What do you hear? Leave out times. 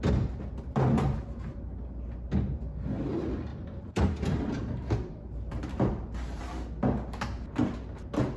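Plastic food storage containers knocking and clattering, irregularly, as they are set down one after another on wooden pull-out pantry shelves, with a shelf being handled and slid.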